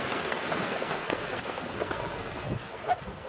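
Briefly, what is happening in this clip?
Steady rushing noise of wind and water, with a few brief bird calls.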